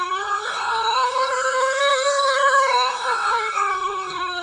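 Siren on a Japanese Toyota fire truck sounding one wail: the pitch climbs for about two seconds, peaks around the middle, then slowly winds down.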